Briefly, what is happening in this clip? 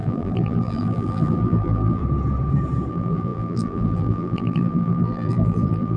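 Steady engine and road rumble from a vehicle driving along a highway, with a thin steady high whine over it.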